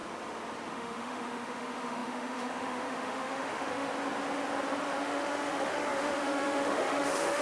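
EP07 electric locomotive pulling out with a passenger train: its motors hum with a tone that rises slowly in pitch as it gathers speed, growing steadily louder as it draws near and passes.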